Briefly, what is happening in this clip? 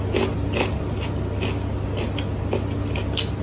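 Close-miked chewing and mouth sounds of a person eating rice with peas and paneer curry by hand, with many scattered short wet clicks and smacks over a steady low hum.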